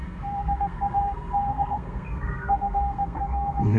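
Morse code: a single steady beep keyed on and off in dots and longer dashes, with a short pause in the middle, over a low background hum.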